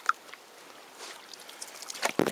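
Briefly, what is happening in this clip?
Water splashing and lapping against the side of a canoe under way, coming in irregular swells, with a few sharp knocks on the hull.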